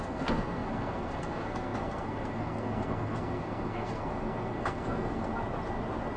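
Inside a city bus driving at steady speed: a continuous low engine hum and road rumble, with a thin steady high-pitched whine. Two small sharp clicks or rattles, about half a second in and near five seconds.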